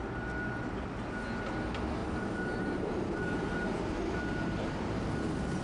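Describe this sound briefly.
Steady city street traffic, a continuous low rumble of passing vehicles.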